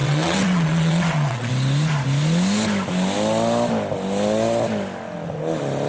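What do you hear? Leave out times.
Car engines revving hard while pulling away.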